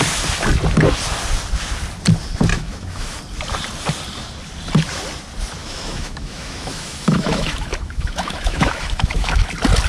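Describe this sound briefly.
Choppy water slapping against the hull of a Hobie Outback fishing kayak, with wind buffeting the microphone and frequent short knocks of gear on the hull.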